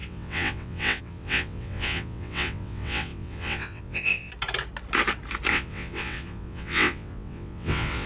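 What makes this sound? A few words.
pepper grinder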